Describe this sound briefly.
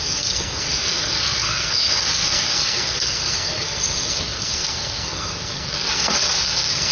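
Open-air forest ambience: a steady high hiss over a low wind rumble.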